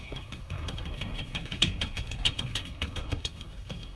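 Boat engine idling in a steady low rumble, with irregular light clicks and rattles from fishing gear being handled over it.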